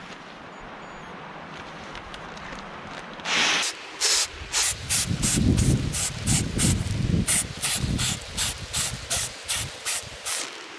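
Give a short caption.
An inflatable sleeping mat being blown up by mouth.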